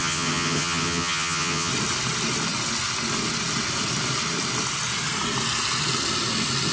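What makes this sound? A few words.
water tap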